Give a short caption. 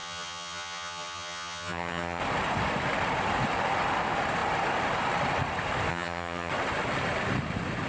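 Steady rush of a partly frozen waterfall, water pouring behind a curtain of ice, blended with traffic noise from a highway below.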